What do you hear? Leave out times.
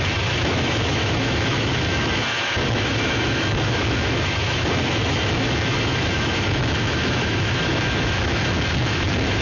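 Jet engine of a jet-powered show truck running at full power with afterburner flames: a steady, loud roar with a low rumble underneath and thin high tones over it.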